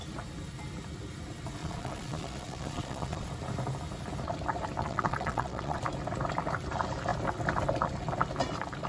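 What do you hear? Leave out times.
Water bubbling in a pot as chicken pieces parboil.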